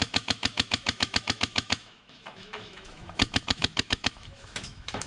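Airsoft rifle fired full-auto in two bursts of rapid, evenly spaced shots at about ten a second: a long burst of about two seconds, a pause, then a shorter burst of about a second, followed by a few single shots.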